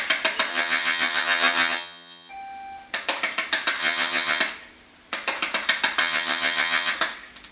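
Machine gun firing in three bursts of about one and a half to two seconds each, at about eight or nine shots a second. A short beep sounds between the first two bursts.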